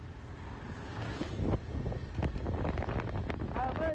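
Wind buffeting the microphone on a moving motorcycle: a rough, low rumble with scattered knocks.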